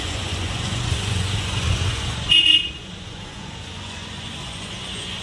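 Road traffic with engines running, and a short vehicle horn toot just before two and a half seconds in. After that the traffic noise drops to a quieter, steady background.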